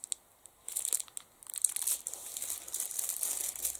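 Packaging crinkling and rustling as individually wrapped snack rolls are handled. A few light clicks come first, then irregular crackling from about a second in.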